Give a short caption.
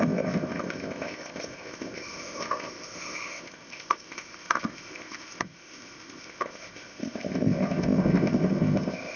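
Scuba diver breathing through a regulator underwater.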